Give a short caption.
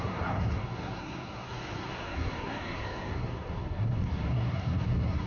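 Tennis ball being hit during a rally.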